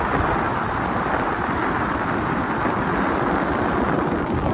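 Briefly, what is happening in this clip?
Ocean surf breaking and washing over rocks at the foot of sea cliffs: a continuous rushing noise.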